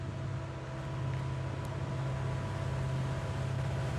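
Indian Railways WDG4 diesel-electric freight locomotive, an EMD 16-cylinder two-stroke diesel, approaching with a steady low engine drone and a faint higher whine, growing gradually louder as it nears.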